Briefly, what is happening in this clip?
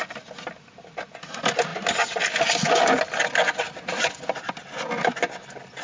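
Irregular clicking, scraping and rustling of hands handling plastic parts and wiring inside a 3D printer's plastic enclosure, as wires are tucked around the base board, with louder bursts of handling now and then.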